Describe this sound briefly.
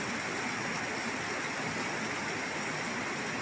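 Heavy rain falling steadily on plants and on a flooded paved yard, with a stream of runoff pouring from the roof edge and splashing into the standing water.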